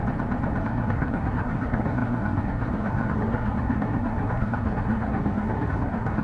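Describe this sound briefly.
Hino Blue Ribbon City Hybrid bus's diesel-electric drivetrain running steadily, heard from inside the passenger cabin as an even engine drone with no revving.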